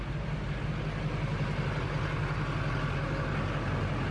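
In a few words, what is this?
truck engine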